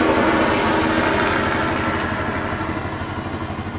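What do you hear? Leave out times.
Light news helicopter with a two-bladed main rotor passing overhead: its rapid, steady rotor chop and engine noise fade gradually as it flies away.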